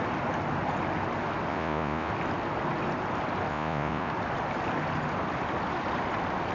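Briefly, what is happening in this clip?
Shallow creek running over gravel, a steady rush of flowing water, with a few faint short high chirps now and then.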